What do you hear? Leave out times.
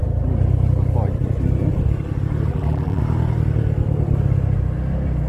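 Motor scooter engine running as it carries riders along, with a heavy wind rumble on the microphone.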